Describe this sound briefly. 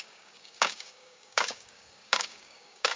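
Dry wooden branches being snapped by hand.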